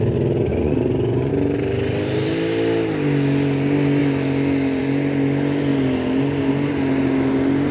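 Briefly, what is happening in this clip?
Super Stock pulling tractor's multi-turbocharged engine running flat out under load during a pull.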